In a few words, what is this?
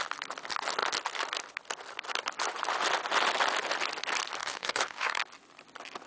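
pocket rustling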